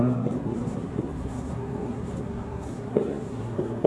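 Marker pen squeaking on a whiteboard as words are handwritten: a run of short squeaks, one for each stroke, with a few closer together near the end.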